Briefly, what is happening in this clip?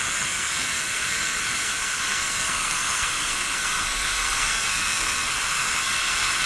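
Steady rushing of water from a creek waterfall, an even hiss.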